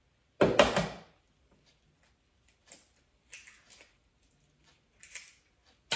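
Eggs being cracked against the rim of a Ninja food processor bowl: a sharp crack cluster about half a second in, a few light taps and clicks in the middle, and another crack near the end.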